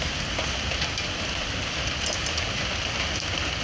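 Steady hiss-like background noise with a few faint, short clicks scattered through it.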